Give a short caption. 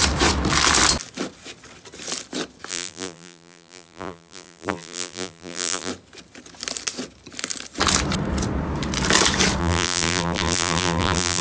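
Hands pressing and squeezing slime, giving dense crackling and popping.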